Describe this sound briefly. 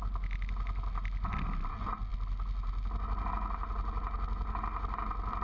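Four-wheeler (ATV) engine idling steadily close to the mic.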